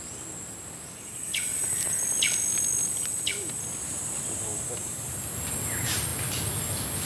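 Insects droning steadily in two high-pitched bands, with a few short bird chirps over them.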